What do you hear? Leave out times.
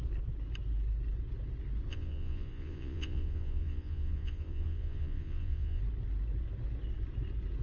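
Steady low rumble of walking and mount vibration on a body-worn action camera's microphone.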